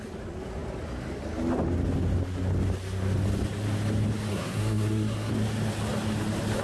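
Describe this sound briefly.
Jet ski's Rotax engine running at low speed and picking up pace, a steady hum.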